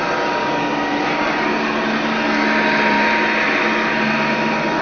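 1974 Eureka PowerTouch Cordaway upright vacuum cleaner running steadily as it vacuums carpet: a fairly quiet motor hum with a thin, steady high whine.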